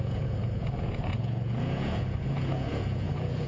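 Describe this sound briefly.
Arctic Cat Wildcat 1000X side-by-side's V-twin engine running under load from onboard, its revs rising and falling as it accelerates and eases off along a gravel trail, with two brief dips in engine sound.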